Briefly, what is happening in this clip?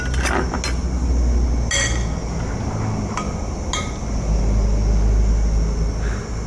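A few sharp clinks of a utensil against a ceramic noodle bowl.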